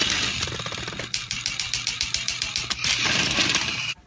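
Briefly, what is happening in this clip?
Battery-powered plastic TrackMaster toy train running along plastic track: a steady motor whir.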